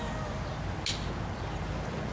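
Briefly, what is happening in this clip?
Plastic clicks and knocks from a pond fountain pump's filter box being handled and fitted back together.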